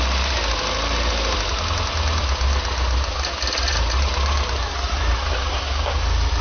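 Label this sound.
car engine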